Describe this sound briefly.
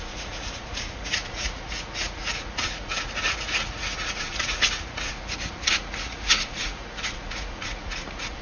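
A small paintbrush dabbing and scrubbing paint into the textured base of a model tree, close to the microphone.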